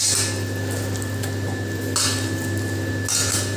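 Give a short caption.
Raw chicken drumsticks being mixed by hand with marinade in a stainless steel bowl.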